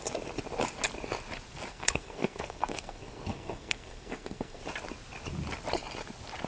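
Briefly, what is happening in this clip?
Close-miked biting and chewing of fresh rice-paper spring rolls filled with shrimp and lettuce: an irregular stream of sharp mouth clicks and crunches.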